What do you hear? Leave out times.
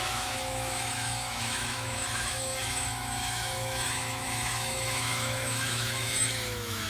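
Blade 300 CFX electric RC helicopter's brushless motor and rotor whining steadily, growing louder as it comes in low and close.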